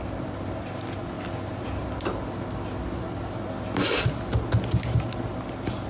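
Small scissors being handled and snipping a wool yarn tail: a brief rustle a little over three and a half seconds in, then a quick run of light, sharp clicks from the blades.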